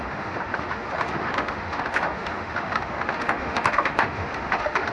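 Hailstorm: heavy rain hissing steadily, with many sharp, irregular clicks of hailstones striking.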